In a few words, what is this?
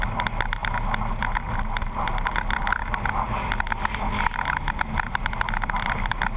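UTV engine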